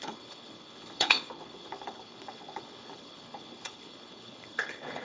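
Small clicks and light ticks as a circuit board is shifted on an IR BGA rework station's board support, with one sharper click a little over a second in and another near four seconds, over a faint steady hiss.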